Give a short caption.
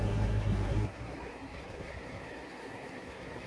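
Chevrolet Trailblazer's engine running at low speed as the SUV crawls past close by over rocks and grass. The hum builds to its loudest.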